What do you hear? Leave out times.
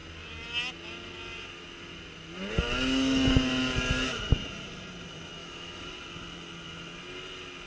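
Snowmobile engine running under way.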